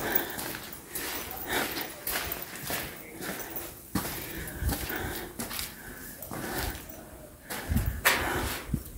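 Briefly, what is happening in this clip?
Soft, irregular footsteps on a stone cave floor with the rustle and knocks of a handheld camera.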